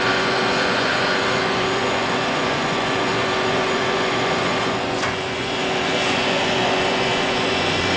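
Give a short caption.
Miyano ANX-42SYY CNC lathe machining a metal part: steady spindle and cutting noise with a constant hum.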